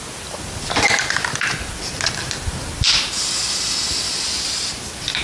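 Aerosol can of weld-through primer: a quick run of rattling clicks about half a second in as the can is shaken, then a steady spraying hiss of about two seconds, and a few more clicks near the end.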